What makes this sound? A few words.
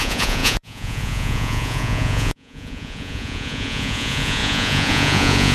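traffic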